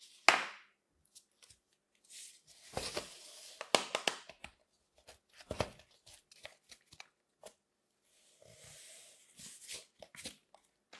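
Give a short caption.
Kinetic sand being packed into a cup with a wooden tamper: a long series of short, soft thuds.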